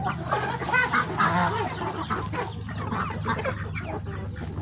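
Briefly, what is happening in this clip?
A farmyard flock of chickens and domestic geese feeding: hens clucking continuously.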